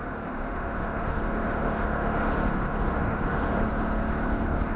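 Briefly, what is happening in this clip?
Dirt bike engine pulling at road speed.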